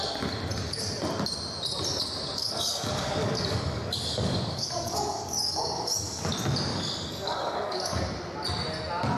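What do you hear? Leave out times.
Basketball game sounds echoing in a large indoor hall: a ball bouncing on the hardwood court and players' voices calling out.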